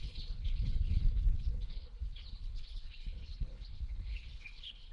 文正國小站, Fanshucuo, Shuilin Township - Small village in the morning
bus station, Small village in the morning, traffic sound, birds sound
Binaural recordings, Sony PCM D100+ Soundman OKM II